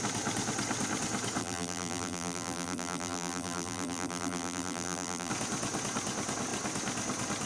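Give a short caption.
Home-built two-cylinder gamma-type Stirling engine running: a fast, even mechanical clatter from its crank and linkages.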